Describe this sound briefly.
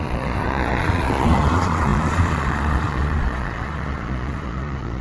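A car passing on the street.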